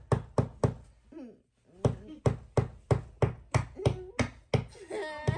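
Small hammer tapping a nail into a wall in a steady run of sharp blows, about three a second, with a short break about one and a half seconds in.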